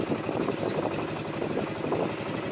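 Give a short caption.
A small wooden fishing boat's engine running steadily, a fast even pulsing.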